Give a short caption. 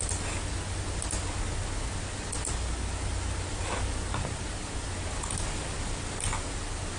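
Computer mouse clicking at irregular intervals, short sharp clicks, many in close pairs, over a steady low hum.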